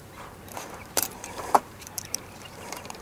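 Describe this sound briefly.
Hens clucking and calling in a chicken tractor, in scattered short calls.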